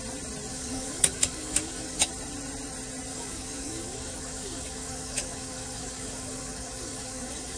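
Four sharp clicks within about a second, then one more a few seconds later, from a multimeter's test probes and meter being handled while a CRT TV's horizontal output transistor is tested. A steady low hum and hiss run underneath.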